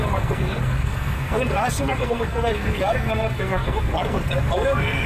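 A man's voice talking over a steady low rumble of outdoor background noise, which stops abruptly at the end.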